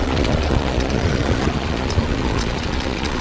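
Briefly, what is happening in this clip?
Wind buffeting the microphone: a steady low rumble with a hiss over it and scattered light clicks.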